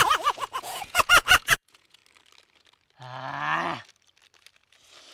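Men laughing loudly with no words: a high, wavering, shrieking laugh for about two seconds, then a shorter, deeper laugh about two and a half seconds in.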